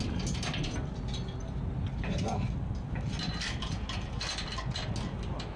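Steel rigging hardware (shackle, chain and hook) clinking and rattling against the steel frame of the pile-driving leads as the rig moves, a run of sharp metal clicks over a steady low engine rumble.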